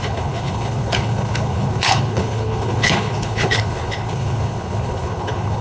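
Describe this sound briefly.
Scattered sharp metallic clicks and taps of a screwdriver working the screws of a boat seat's metal slider and swivel mount.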